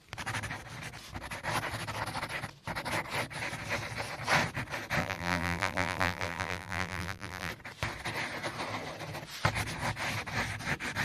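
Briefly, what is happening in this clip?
Steady rubbing and scraping with many small knocks as a tufted upholstered footboard panel is handled and pushed into place against a wooden bed frame.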